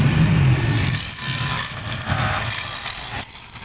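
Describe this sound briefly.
Homemade 12-volt DC motor blower running.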